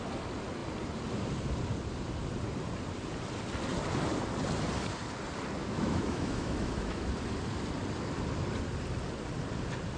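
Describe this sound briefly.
Ocean surf breaking and washing over the rocks at a reef's edge.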